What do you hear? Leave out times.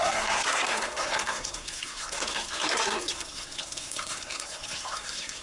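Antifreeze coolant pouring and splashing from a just-freed coolant hose into a drain pan.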